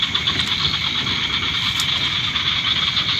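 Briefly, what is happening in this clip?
Night chorus of frogs and insects calling outside: a steady, high-pitched trilling.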